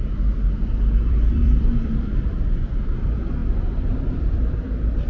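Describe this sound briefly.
Steady low rumble of city road traffic.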